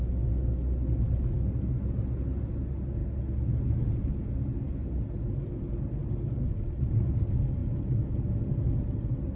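Steady low rumble of a car's engine and tyres on the road, heard from inside the cabin while driving, with a couple of brief clicks near the end.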